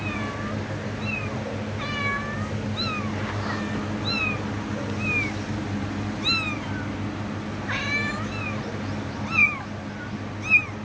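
Tabby kitten meowing over and over, short high-pitched mews about once a second, a few louder ones near the end.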